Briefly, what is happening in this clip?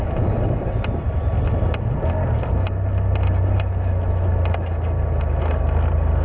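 Side-by-side UTV engine running steadily while driving a rough dirt trail, with frequent short clatters and knocks from the bumpy ride.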